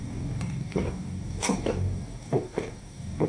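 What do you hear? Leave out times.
A man gulping down a drink from a glass mug, close to the microphone.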